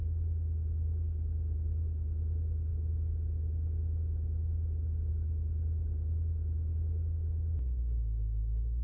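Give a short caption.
1981 Jeep CJ7's engine running with a steady low rumble.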